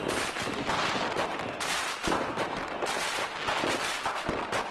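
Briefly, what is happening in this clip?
Firecrackers going off in a rapid, dense string of crackling bangs, with a few deeper thumps among them.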